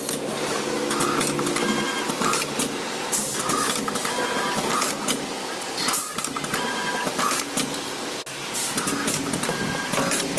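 Automatic stator winding machine running, laying enamelled copper wire into a motor stator: continuous mechanical whirring and clatter with short high tones repeating about once a second.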